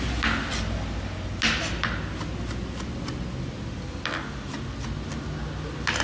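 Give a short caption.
Chef's knife chopping on a cutting board.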